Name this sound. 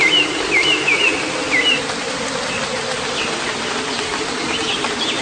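rain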